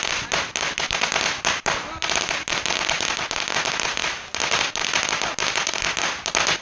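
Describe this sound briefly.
Firecrackers going off in a rapid, continuous crackle of sharp pops, with a few brief lulls.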